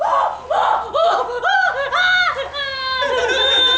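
A woman's voice in a fast run of short cries that rise and fall, about three a second, climbing in pitch. About three seconds in, they break into one long, high-pitched wail.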